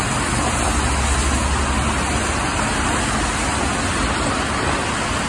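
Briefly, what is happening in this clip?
Road traffic: a steady wash of tyre noise on wet pavement over the low running of passing tractor-trailer and car engines.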